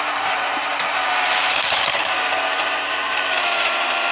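Tomy Thomas' Race on the Rails battery-powered toy track set running: a small electric motor with a steady whine, with a quick run of plastic clicking and clattering about two seconds in.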